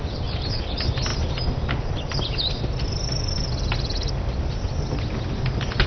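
Outdoor ambience: a steady low rumble like wind, with scattered faint clicks, a few short high bird-like chirps, and a high trill lasting about a second and a half near the middle.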